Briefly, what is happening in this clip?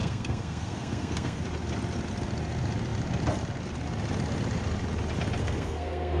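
Diesel engine of a compact loader running steadily while it digs out ground.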